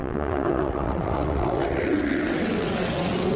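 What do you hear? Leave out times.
Lockheed Martin F-22 Raptor's twin Pratt & Whitney F119 turbofan engines in a low flyby: a loud, steady jet roar.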